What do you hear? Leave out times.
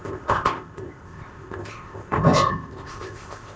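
Metal cooking pots being lifted and set down on a gas stove's iron grates.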